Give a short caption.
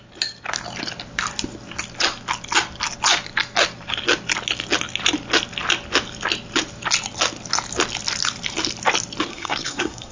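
Close-miked chewing of jjajang (black-bean sauce) instant noodles.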